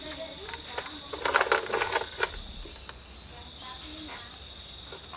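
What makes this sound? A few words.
cricket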